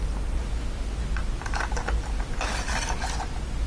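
Small plastic clicks and rustling as a cosmetic gel tube and its packaging are handled and opened: a few scattered clicks, then a denser run of clicking and rustle about two and a half seconds in.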